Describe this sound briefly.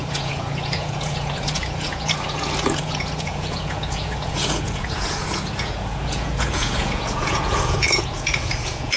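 Eating at a table of pho bowls: spoons and chopsticks clicking against bowls, with liquid sounds of broth, over a steady low hum.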